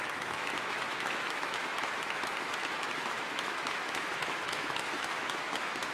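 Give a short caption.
Audience applauding.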